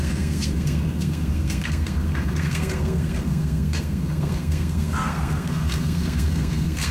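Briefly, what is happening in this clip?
Light, irregular clicks and taps of a walker being lifted and set down on the floor with each short step, over a steady low hum.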